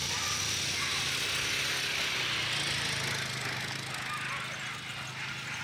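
ATV engine running at low speed as a dog team pulls it past over grass, a steady low hum under a rush of paws, harness and tyres on the grass that swells about one and a half seconds in and then eases.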